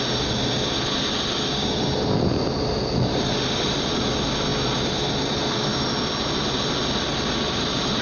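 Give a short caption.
BD-5J microjet's small Microturbo turbojet running steadily at taxi power, a constant jet whine and rush heard from a camera mounted on the airframe.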